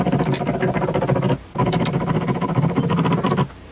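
Glue-testing rig running: its wooden gear wheel turns the threaded screw with a steady mechanical whir and fast clicking, loading a glued wood sample. The sound stops briefly about one and a half seconds in and again just before the end.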